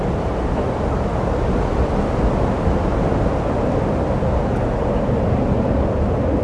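Steady rumbling background noise with no distinct events, even in level throughout.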